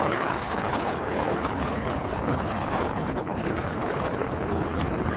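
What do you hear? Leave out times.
Wind buffeting the microphone: a steady, loud rushing noise with a low rumble underneath.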